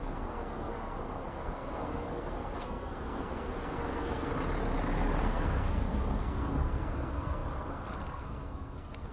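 A motor vehicle passing close by on the street: engine rumble and road noise that come in suddenly, swell to a peak about four and a half to six and a half seconds in, then ease off.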